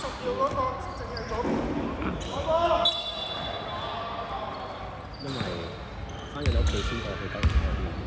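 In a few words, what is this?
basketball game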